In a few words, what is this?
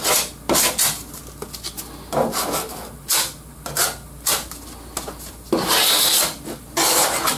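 filler spreader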